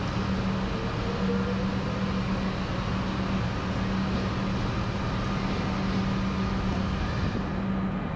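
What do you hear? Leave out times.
Railway station ambience: a steady low engine hum, like idling vehicles, over a constant background roar.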